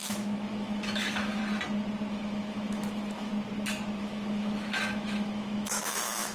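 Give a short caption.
Wire-feed welder laying short tack welds on the steel caster mounting plates.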